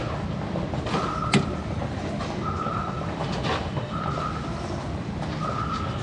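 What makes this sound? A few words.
brake hardware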